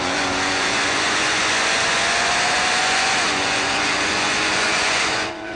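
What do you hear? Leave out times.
2016 Porsche Cayman GTS's flat-six engine heard from inside the cabin, driven hard at high revs.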